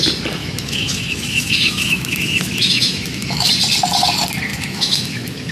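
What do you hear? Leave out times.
Birds chirping over the crackle of a small wood fire.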